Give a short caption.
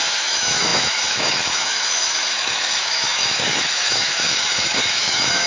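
Angle grinder's abrasive disc grinding the surface of a steel bar.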